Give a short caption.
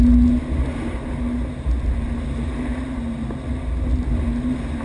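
IMOCA 60 racing yacht sailing fast: water rushing along the hull and wind buffeting the deck camera, over a steady low hum.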